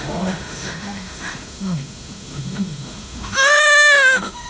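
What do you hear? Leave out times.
Newborn baby crying very loudly in separate high-pitched wails.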